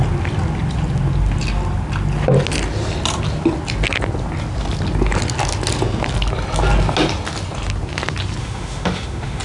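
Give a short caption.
People chewing and eating momos and spicy noodles, with scattered short clicks of forks and fingers against steel plates over a low steady hum.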